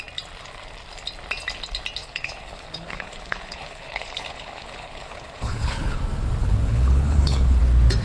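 Potato and rice-flour snack pieces deep-frying in hot oil in a deep metal pan, sizzling with many sharp crackles. A low rumble joins from about five and a half seconds in.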